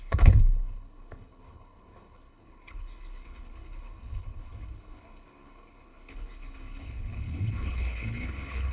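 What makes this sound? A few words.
car engine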